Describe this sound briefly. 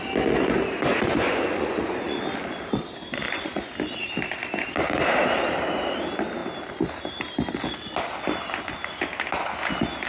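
Fireworks going off: an irregular run of sharp pops and cracks.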